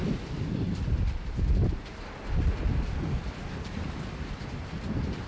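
Wind buffeting the microphone: a loud, gusting low rumble that swells strongest about one and a half seconds in, with faint scattered clicks above it.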